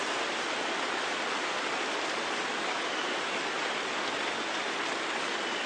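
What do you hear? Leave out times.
Audience applauding: a steady, dense wash of clapping.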